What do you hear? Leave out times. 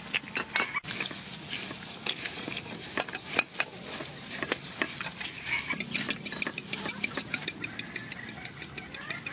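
Chickens clucking.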